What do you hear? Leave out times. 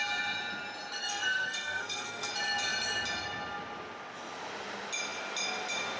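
Vintage fire engine bell being rung rapidly, strike after strike with a ringing tone.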